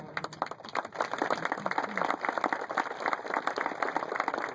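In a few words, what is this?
applause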